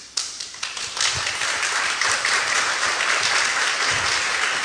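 Audience applause. A few scattered claps come first, then the room joins in about a second in and the clapping keeps on.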